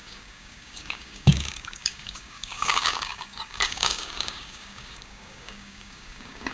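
A sharp thump about a second in, then the crisp fried pastry crust of a chicken empanada crunching as it is bitten into and chewed close to the microphone, with a couple of short clicks near the end.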